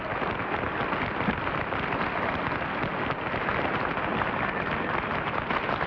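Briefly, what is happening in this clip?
Studio audience applauding steadily: dense, even clapping for the arriving mystery guests.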